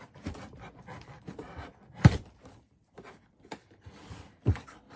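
Plastic zip ties being sawn at with a dull knife against a cardboard figure insert: irregular rubbing and scraping, with two sharp knocks, one a little over two seconds in and one near the end.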